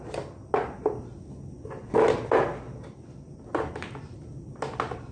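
Sharp knocks and clacks from handling a Pigeon induction cooktop and its power cord and plug on a tile floor. There are about eight of them, irregularly spaced.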